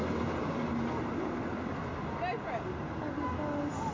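Steady noise of road traffic passing close by on a busy city street, with faint voices about two and a half seconds in.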